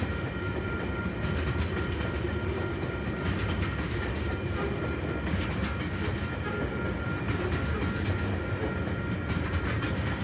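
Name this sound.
freight train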